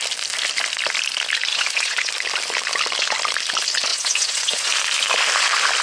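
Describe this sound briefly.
Whole mangrove snapper frying in hot grapeseed oil in a steel wok.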